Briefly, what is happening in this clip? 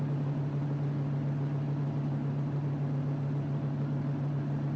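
Steady low hum of ship machinery, with one strong deep tone.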